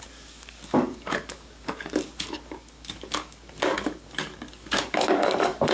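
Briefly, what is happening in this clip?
Small plastic toy cars clicking, knocking and rattling against a plastic ramp garage playset: an irregular run of clicks with longer rattling stretches.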